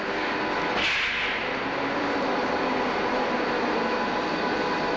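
Steady roar of factory-hall machinery with a faint hum in it. A loud hiss rises about a second in and dies away over the next second.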